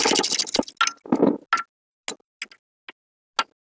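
Ratchet wrench clicking as bolts are turned out on a Briggs & Stratton overhead-valve engine: a quick run of clicks in the first second, then single clicks about every half second.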